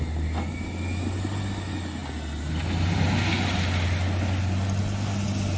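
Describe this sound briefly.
Caterpillar 950 GC wheel loader's diesel engine working, its pitch rising and falling with the load as it pushes and levels crushed basalt, with crushed stone grinding under the bucket.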